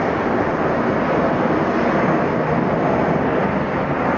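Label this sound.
jet airliner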